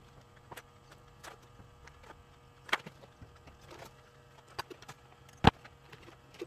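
Scattered small clicks and taps of hands handling the wires and plastic connectors of a wiring harness on a motorcycle gauge cluster. A sharper knock comes about two and a half seconds in and the loudest one near the end, over a faint steady hum.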